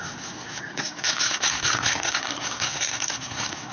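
Paper and stencil rustling with small taps as a small brush dabs paint through a stencil onto a journal page, with one sharp click about a second in.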